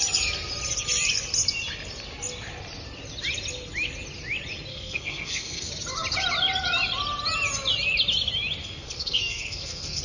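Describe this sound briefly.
Many small birds chirping and twittering densely and continuously, over a faint steady outdoor background, with a few fainter, lower held calls mixed in.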